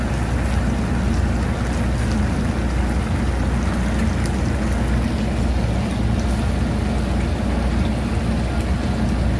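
Chicken pieces sizzling and bubbling in teriyaki sauce in a frying pan, with scattered small pops. A steady low machinery hum runs underneath.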